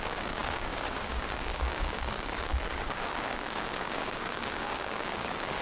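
Heavy monsoon rain falling steadily, with low rumbling bumps on the microphone during the first three seconds.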